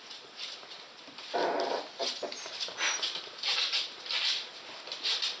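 West Highland White Terrier puppies whimpering and yipping as they play-fight. A louder cry comes about a second in, followed by a string of short, high squeaks.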